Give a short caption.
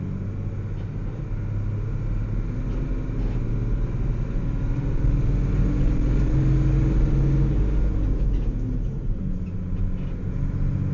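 2006 Isuzu LT133P bus's diesel engine idling steadily.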